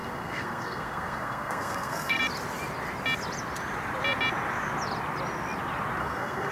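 Lakeside ambience at dusk: a steady background hiss with faint bird chirps, and a duck quacking in four short calls in the middle. The sound cuts off abruptly near the end.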